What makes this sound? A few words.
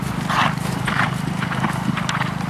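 horse hooves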